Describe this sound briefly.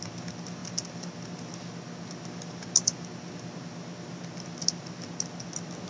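Typing on a computer keyboard: slow, uneven key clicks in small clusters with short pauses, over a low steady hum.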